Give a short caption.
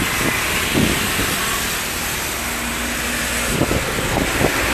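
Road traffic passing along a seaside road: a steady low rumble.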